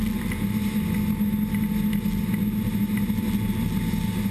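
Pilot boat's engines running steadily at speed, heard from inside the wheelhouse: a loud, even low drone with a faint steady whine above it.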